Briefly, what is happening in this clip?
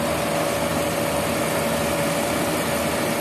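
Yanmar AG600A rice combine harvester running while cutting and threshing rice. Its diesel engine and machinery make a constant drone, with a steady whine over it.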